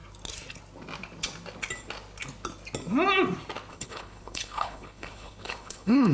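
Close-up eating sounds: people chewing food, with small clicks of forks against plates. There are two short hummed voice sounds, about two and a half seconds in and again about five and a half seconds in.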